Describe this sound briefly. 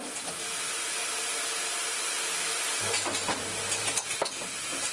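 Automated pneumatic assembly machine with a vibratory bowl feeder running: a steady hiss and machine hum, with sharp clicks and knocks at irregular intervals from the cylinders and parts-handling.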